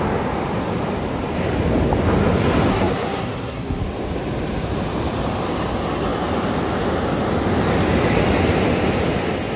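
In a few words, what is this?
ocean waves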